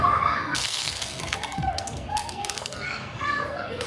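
Children's voices at play, with a burst of rattling as small play beads are poured through plastic toys about a second in. Scattered clicks of beads and plastic toys clattering follow.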